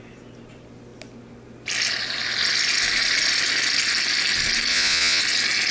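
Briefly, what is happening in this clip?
Aerosol can of Barbasol shaving cream hissing as it sprays foam.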